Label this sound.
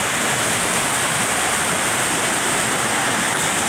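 stream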